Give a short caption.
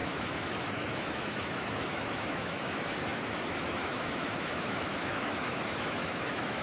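Heavy rain pouring down onto a pond and the ground around it, a steady, dense hiss.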